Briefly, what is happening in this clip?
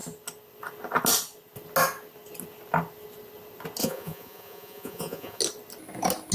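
Light metal-on-metal clicks and scrapes, irregular, as a small screwdriver and needle-nose pliers pry the pressed metal shield off a ball bearing.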